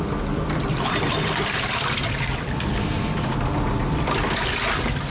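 Panasonic top-load washing machine in its wash cycle, the pulsator churning clothes in water: water sloshing in swells over a steady low motor hum.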